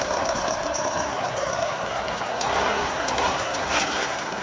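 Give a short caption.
Tractor diesel engine running steadily, with the rattle and clatter of the machinery.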